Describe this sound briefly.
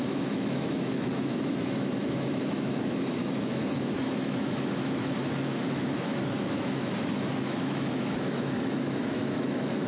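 Steady, loud drone of running commercial refrigeration machinery, with a constant low hum under it.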